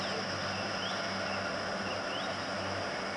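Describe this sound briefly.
Diesel multiple unit drawing slowly towards the platform, its underfloor diesel engines giving a steady low drone. A few short bird chirps sound over it.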